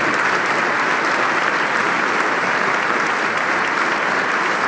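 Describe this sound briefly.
A large audience applauding steadily without a break, a sustained ovation of many hands clapping at once.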